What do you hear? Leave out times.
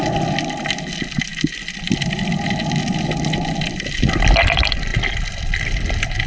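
Sea water sloshing and gurgling around the microphone in waves on a reef.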